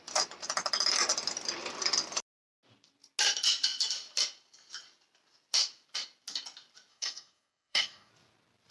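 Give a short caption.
Hard plastic toys clattering and scraping on a hard floor as a Labrador puppy noses and pushes them about: irregular bursts of knocks and scrapes with short pauses between.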